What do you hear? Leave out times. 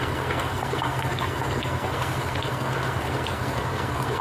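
Boxer dam licking and chewing at her newborn puppy.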